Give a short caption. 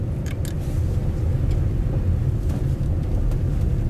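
Vehicle driving on a snow-covered road, heard from inside the cabin: a steady low engine and tyre rumble with a faint hum.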